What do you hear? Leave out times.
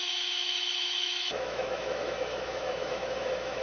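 Steady machine whir of a power inverter and the appliances it is running under a load of about 300 watts.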